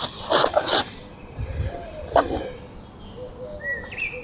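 A packet crinkling as it is handled in the first second, then a single sharp click of a small bowl set down on the ground about halfway through. Birds chirp near the end.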